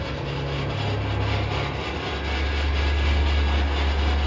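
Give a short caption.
Switch-N-Go hydraulic hoist system running as it pulls the roll-off dumpster body back onto the truck and lowers it level on the frame: two clicks.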